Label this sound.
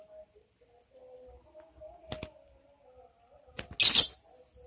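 lovebird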